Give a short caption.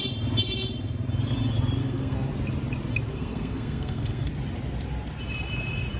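Street traffic running steadily.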